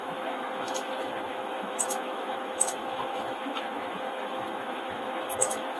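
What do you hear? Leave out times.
Computer mouse and keyboard clicks, faint and sharp, a handful of them with some in quick pairs, over a faint steady hum of room tone.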